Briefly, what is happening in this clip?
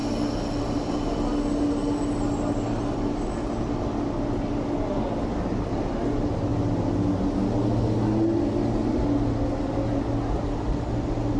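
MTR East Rail Line electric multiple-unit trains at the platform: a steady electrical hum, with motor whines that glide up and down in pitch as the trains move.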